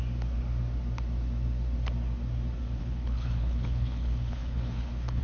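A steady low mechanical hum, with a few faint clicks.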